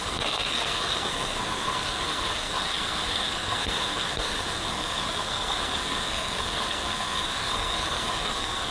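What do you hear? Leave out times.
Shallow gravel-bottomed salmon creek running, a faint steady rush of water.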